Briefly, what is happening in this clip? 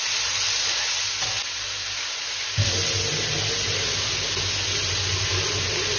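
Diced potatoes, meat and sausage sizzling in a nonstick frying pan as they are stirred and turned with a spatula, with scattered scrapes and knocks of the spatula on the pan.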